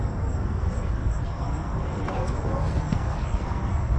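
Steady low rumble of wind on the microphone, with a faint high tick about twice a second and a faint voice briefly partway through.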